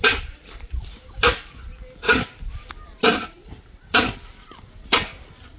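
Hand tool striking hard and regularly, seven blows about a second apart, breaking up an old mud-and-straw (kahgel) roof layer that has been soaked by leaking water.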